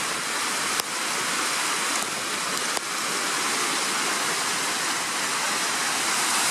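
Steady rushing water noise with a few faint ticks.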